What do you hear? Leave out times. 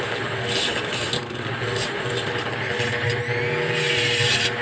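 Flexible-shaft rotary tool with a small bit drilling holes in a carburetor body. The motor runs at steady speed, and its pitch dips each time the bit bites into the metal and recovers as it lets off, with scraping grinding patches during the cuts.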